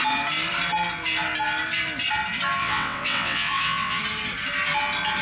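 Many large cowbells on the necks of grazing cows, clanging and ringing unevenly and overlapping without a break.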